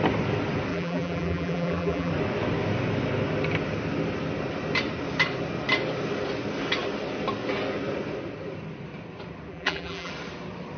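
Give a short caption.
Steel ladle stirring in a wok of simmering sauce, scraping and knocking against the metal in scattered clicks over a steady cooking hiss.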